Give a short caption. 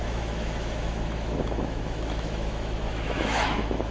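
A car driving at highway speed, heard from inside the cabin: a steady low engine hum under tyre and wind noise.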